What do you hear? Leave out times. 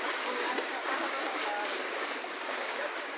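Steady wash of water and splashing as people wade through a flooded dirt road, with faint voices in the group.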